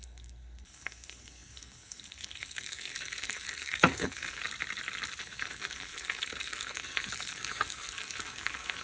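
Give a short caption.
Beaten egg sizzling in an oiled rectangular tamagoyaki pan over a gas burner.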